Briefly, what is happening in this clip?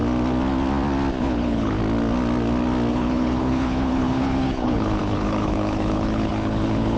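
Yamaha Raptor 700R quad's single-cylinder engine running under throttle, its note holding, dropping and climbing again as the rider speeds up and eases off. Wind rushes on the microphone throughout.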